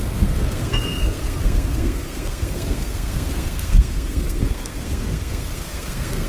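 Steady rain with a deep rumble of thunder underneath and a sharp low boom about three and a half seconds in.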